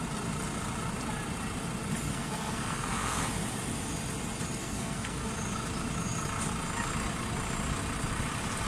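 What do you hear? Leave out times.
Hook-lift truck's diesel engine running under load as the hydraulic hook arm pulls a waste container onto the chassis.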